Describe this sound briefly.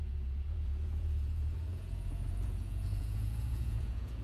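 Volvo B5LH hybrid double-decker bus heard from inside on the upper deck while running: a steady low drivetrain rumble that swells and eases several times, with a thin steady whine above it and a few brief rattles and knocks from the body.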